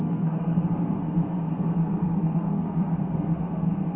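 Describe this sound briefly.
Steady low mechanical hum.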